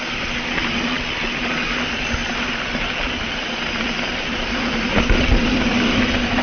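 Mountain bike rolling down a rocky trail: steady tyre and wind noise over a low steady hum, with two hard knocks close together about five seconds in as the bike hits rough ground.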